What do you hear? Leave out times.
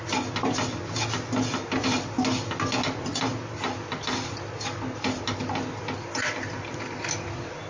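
Wooden spatula scraping and tapping against a non-stick kadhai while stirring wheat flour being roasted in ghee.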